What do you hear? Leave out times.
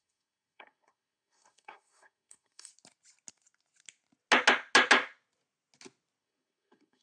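Baseball cards being handled and slid into plastic sleeves: light, scattered clicks and rustles.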